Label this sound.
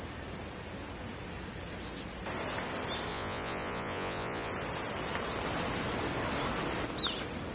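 insects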